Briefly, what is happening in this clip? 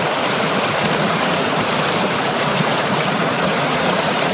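Shallow man-made rocky stream, water rushing and splashing over stones in a steady, unbroken rush.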